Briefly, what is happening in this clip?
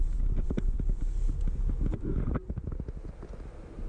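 A vehicle driving slowly over a rough dirt road: a steady low rumble of engine and tyres, with frequent small knocks and rattles from the bumps.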